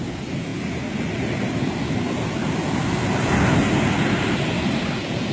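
Ocean surf breaking on a sandy beach, a steady roar with wind on the microphone; a wave crashes louder about three and a half seconds in.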